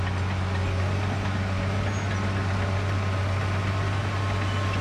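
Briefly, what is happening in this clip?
John Deere crawler dozer's diesel engine running steadily as the dozer pushes dirt with its blade, a loud even drone.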